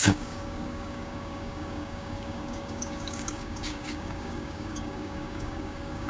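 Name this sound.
welding arc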